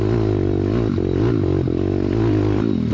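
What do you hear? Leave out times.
Small single-cylinder four-stroke pit bike engine revving up and down with the throttle while ridden over a rough, rocky dirt trail, with the bike's frame and parts clattering over the bumps.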